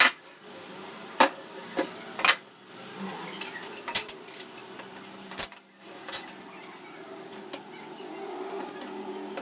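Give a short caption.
Wooden boards and hand tools knocking and clattering as they are picked up, set down and fitted together: about ten sharp, separate knocks scattered through.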